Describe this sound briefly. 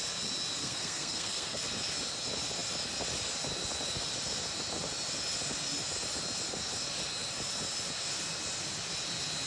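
Turbine aircraft engine running steadily and loud, with a constant high-pitched whine over a broad rushing noise.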